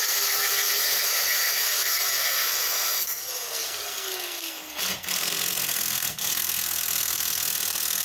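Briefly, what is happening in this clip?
Angle grinder cutting through a seized anti-roll bar drop link.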